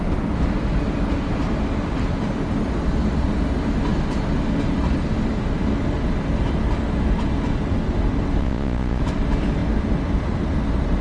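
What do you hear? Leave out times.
Steady low hum and rumble of electric trains standing at a station platform.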